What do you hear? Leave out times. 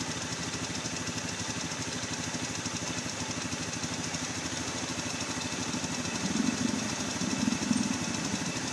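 Yamaha Grizzly 700 ATV's single-cylinder engine running steadily.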